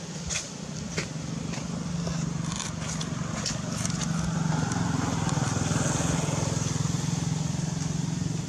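A motor engine running steadily, with a low even hum that grows a little louder around the middle and eases off near the end. A few sharp clicks come in the first half.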